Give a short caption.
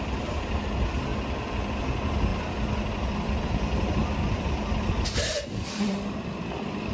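Diesel engine of a New Flyer XD40 city bus idling at the curb.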